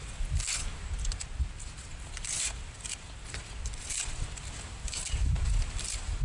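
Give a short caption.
Knife slicing fresh green herb stems held in the hand, faint short crisp snicks, the cut pieces dropping into a wooden mortar.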